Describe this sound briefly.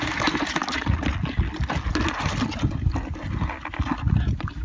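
Hands scooping and sloshing through mud and shallow muddy water in a pit, with irregular splashes and scrapes.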